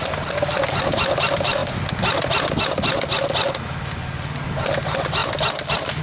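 Airsoft electric gun (P90-style AEG) firing on full auto: rapid clicking of the gearbox cycling with a motor whine, in two long bursts with a break of about a second near the middle, over a steady low hum.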